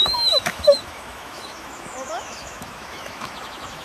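A dog's brief excited high-pitched whine with a short call or shout in the first second, then faint birds chirping in the background.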